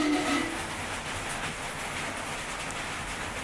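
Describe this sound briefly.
Old electric drill, a German design made in Brazil, running as a makeshift lathe with a large aluminium plate on its spindle.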